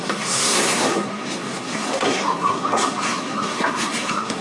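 Paper rustling as a sheet is folded, a sharp tap, then a felt-tip marker squeaking in short strokes as it traces a line on the paper.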